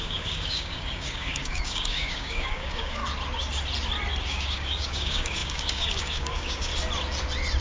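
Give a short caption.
Small songbirds chirping, many short overlapping calls with a few rapid trills, over a steady low rumble.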